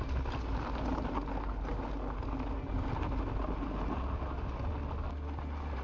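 Mountain bike being ridden along a dirt trail: a steady rumble of wind on the microphone, with tyre noise and light rattling from the bike over rough ground.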